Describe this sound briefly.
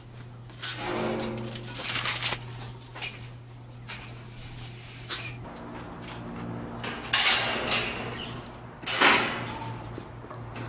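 Metal parts of a propane barbecue grill knocking and scraping as the stainless hood is lifted and fitted onto the grill body. There are several separate clanks and scrapes.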